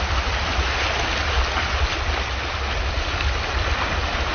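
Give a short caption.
Small sea waves washing and lapping against shoreline rocks, an even watery hiss.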